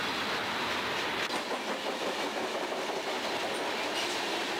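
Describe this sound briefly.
Freight train rolling past at close range.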